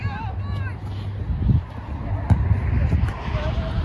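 Distant shouts from players and spectators at a soccer match, with one sharp thud of a ball being kicked about two and a half seconds in.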